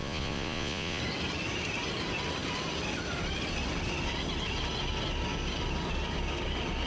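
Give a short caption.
Gmade GS02F Buffalo 1/10-scale RC crawler's electric motor and geared drivetrain whining steadily as it crawls over leaves and rock.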